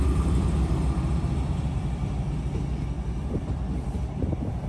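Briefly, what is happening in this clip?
Amtrak diesel locomotive passing directly underneath.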